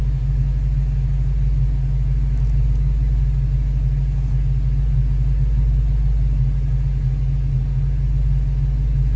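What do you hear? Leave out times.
2014 Mustang GT's 5.0-litre V8 idling steadily, heard from inside the cabin as a low, even rumble.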